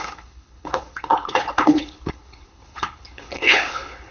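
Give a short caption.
Bathwater sloshing and dripping in a tub as someone washes, a few small splashes scattered between quieter stretches.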